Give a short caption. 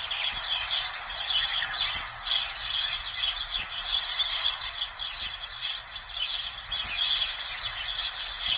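Small birds chirping and twittering in a steady, dense high-pitched chorus.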